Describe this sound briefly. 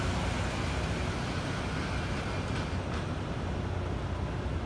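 Loram rail grinder train passing close by: diesel engines running under a dense, steady grinding noise as its grinding stones work the rails.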